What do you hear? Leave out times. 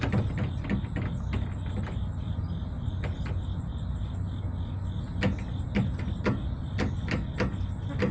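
Backyard chicken-run ambience: crickets chirring steadily over a low traffic rumble, with bursts of rapid sharp clicks and taps.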